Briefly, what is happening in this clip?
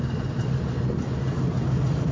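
YDM-4 metre-gauge diesel locomotive running past at low speed, its engine a steady low drone.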